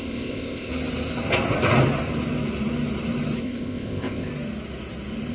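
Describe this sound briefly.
Caterpillar 320D hydraulic excavator's diesel engine running steadily, its pitch dipping and recovering as the hydraulics take load while it digs soil. A few sharp knocks come through.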